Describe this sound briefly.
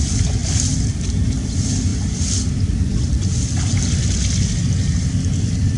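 Low rumble of wind buffeting the microphone.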